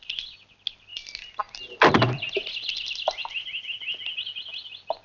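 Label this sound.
birds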